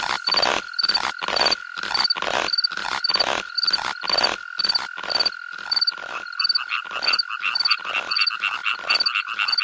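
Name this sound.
frog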